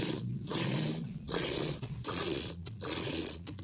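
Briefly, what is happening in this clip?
Hand-milking a cow: milk squirting from the teats in spurts into a partly filled metal pail.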